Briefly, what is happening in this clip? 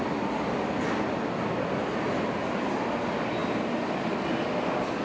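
New York City subway train running through the station, a loud, steady rumble of wheels on the track.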